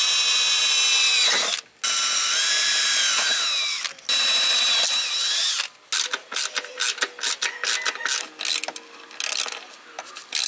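DeWalt 20V cordless drill/driver driving screws to mount an HID ballast, running in three bursts of steady motor whine, the second dipping in pitch partway through. From about five and a half seconds in, a run of irregular clicks and knocks.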